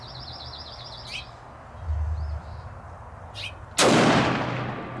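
A single shot from a Karabiner 98k bolt-action rifle in 7.92×57mm Mauser, about four seconds in, a sharp crack whose echo rings out over the following second. A bird chirps a quick run of notes near the start.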